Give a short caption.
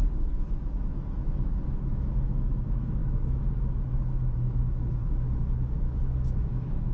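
Car engine and tyre rumble heard from inside the cabin. The car pulls away and gathers speed.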